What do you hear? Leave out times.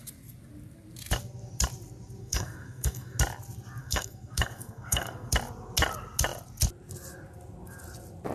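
A knife slicing through a red onion with soft cuts.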